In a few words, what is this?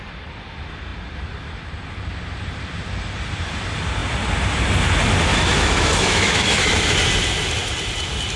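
train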